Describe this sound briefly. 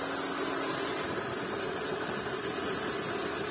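Skoda Fabia 1.2 petrol engine idling with a steady whine from its ribbed drive belt and belt tensioner pulley, the noise of a worn tensioner bearing.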